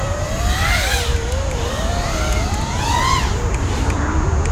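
iFlight Nazgul5 HD 5-inch FPV quadcopter's motors and propellers whining in flight, the pitch rising and falling with the throttle. It climbs to a high peak a little after three seconds, dips low, then rises again near the end, over a steady low rumble.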